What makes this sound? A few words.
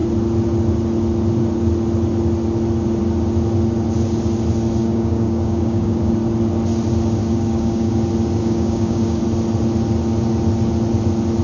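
spray gun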